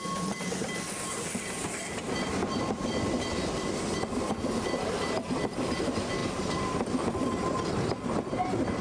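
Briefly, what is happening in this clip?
Saxon IV K narrow-gauge steam locomotive 99 582 approaching with a train, its exhaust chuffing in a steady beat and a steady high tone heard over it, getting louder.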